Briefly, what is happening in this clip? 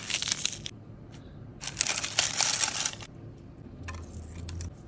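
Vegetables being handled and dropped into a stainless steel stockpot.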